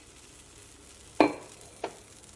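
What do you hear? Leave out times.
Metal spoon clinking a few times.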